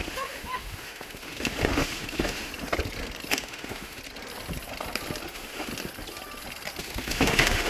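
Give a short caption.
Mountain bike riding down a rough dirt trail: tyres rolling over dirt and rock, with the bike rattling and knocking unevenly over bumps and a few louder hits.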